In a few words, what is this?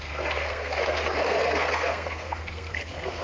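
water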